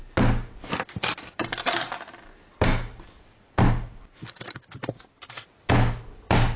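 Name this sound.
LEGO bricks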